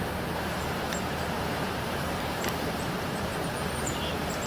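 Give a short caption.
Steady outdoor background noise.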